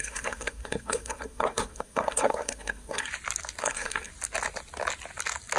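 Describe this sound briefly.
Hands squeezing and kneading thick Pears soap lather over a bowl of soapy water: wet squishing with a fine crackle of popping bubbles, coming in bouts.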